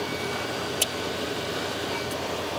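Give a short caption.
Hot-air rework gun blowing steadily over the circuit board, heating the solder to lift off the video memory chips.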